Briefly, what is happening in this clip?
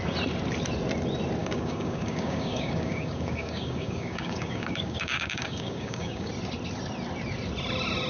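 Newborn puppies giving a few faint high squeaks while the mother dog licks them, over a low steady hum.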